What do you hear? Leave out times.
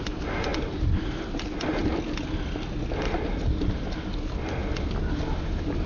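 Mountain bike ridden over a dirt singletrack, picked up by a GoPro's built-in microphone: tyres on dirt over a steady low rumble.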